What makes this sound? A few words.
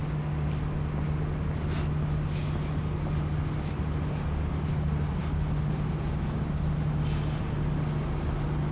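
machinery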